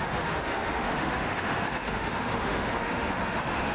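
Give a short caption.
Street traffic driving by: cars and heavy trucks, with diesel engine noise and steady tyre and road rush.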